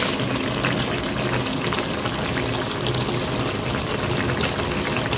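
Chicken and taro-leaf curry simmering in a wok: a steady bubbling with scattered small pops.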